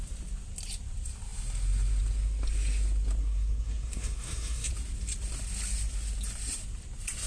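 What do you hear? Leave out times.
Close-up eating sounds: chewing a mouthful of salad, with small clicks and scrapes of a plastic fork in a fibre bowl, over a low steady rumble.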